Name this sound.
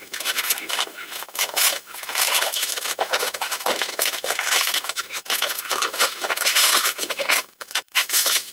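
packing tape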